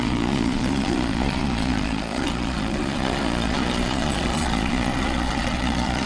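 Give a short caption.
Diesel switcher locomotive's engine running steadily and loudly as it passes close, pushing or trailing a line of passenger coaches that roll by on the track.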